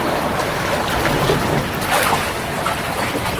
Imowzod, Koto island - Tide
Hiding in the rock cave, Sound of the waves
Zoom H2n MS +XY